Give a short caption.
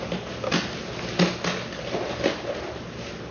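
A cat pawing and clawing at a cat tree's plush hammock and sisal-rope post: irregular short scratches and soft knocks, about six in all, over a steady low hum.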